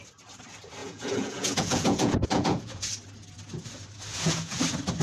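Hammer tapping in quick runs at the edge of a PVC wall panel, fixing it with small metal clips, with one heavier blow about two seconds in and a few more taps near the end.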